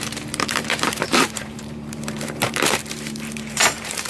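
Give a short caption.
Bubble wrap and plastic packaging crinkling and crackling as it is pulled off a heavy object, in irregular crackles and rustles over a low steady hum.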